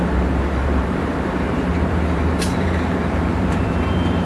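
Amtrak Pacific Surfliner train at the platform, starting to pull away: a steady low hum from its diesel and onboard equipment, the lowest tone rising a little about a second in. A single sharp click comes a little past halfway.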